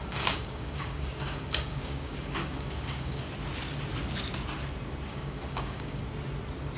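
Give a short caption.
Handling noise of a model tractor being worked loose from its plastic packaging tray: scattered rustles of plastic wrap and light plastic clicks.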